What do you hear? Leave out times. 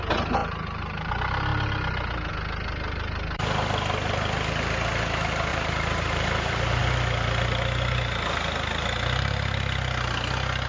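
Land Rover Defender 110's engine working off-road, its revs rising and falling under load.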